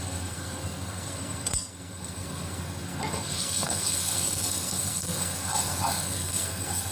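Pounded garlic, coriander roots and peppercorns sizzling in oil in a wok, stirred and scraped with a wooden spatula. A single sharp click comes about two seconds in, after which the sizzling hiss grows louder.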